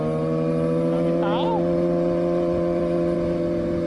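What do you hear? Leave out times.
Kawasaki ZX-6R inline-four sport bike engine under way.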